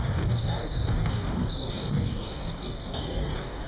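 Basketball bouncing on a court in a large, echoing gym, with short high squeaks and voices in the background.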